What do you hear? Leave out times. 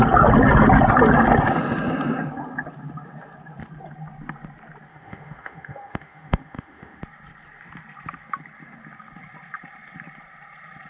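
Underwater sound picked up by a diver's camera.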